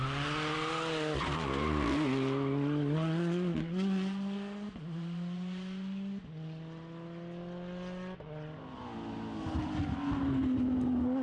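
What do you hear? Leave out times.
Rally cars driven flat out on a stage, one after another: engines revving hard and dropping back at gear changes and braking.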